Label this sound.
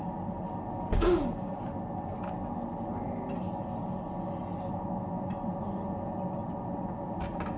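pouring oil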